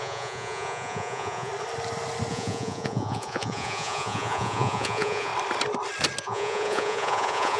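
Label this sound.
RC dump truck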